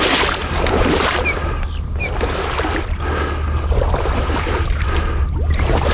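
Wind rumbling on the microphone over a marsh, with water sloshing and splashing in repeated surges about once a second.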